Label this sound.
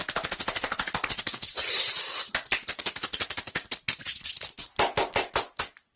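hand clapping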